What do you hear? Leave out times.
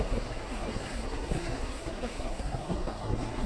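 Regional passenger train running along the track: a steady low rumble with irregular clicks of wheels on the rails.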